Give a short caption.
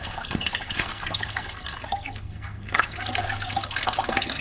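Red fluid draining from a disconnected line on a truck's front end into a plastic bucket, a steady trickling pour with a faint hum underneath.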